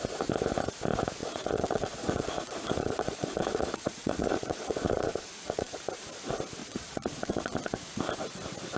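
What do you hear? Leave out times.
Muffled, irregular rubbing and knocking of clothing and handling against a body-worn action camera's microphone as it moves through a crowd.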